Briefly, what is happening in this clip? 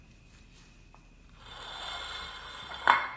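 Two young cats scuffling on a wooden table: a soft thump.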